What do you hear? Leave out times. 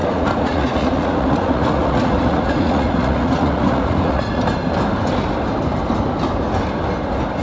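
ChME3 shunting diesel-electric locomotive hauling a single hopper wagon past.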